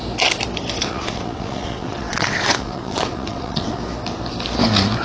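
Trading cards being handled and set down on a tabletop: a few short, sharp clicks spaced out over several seconds.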